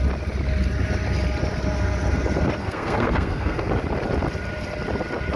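Yamaha outboard motor running as the boat moves along, a steady hum under wind gusting on the microphone. A deep low rumble drops away about two and a half seconds in.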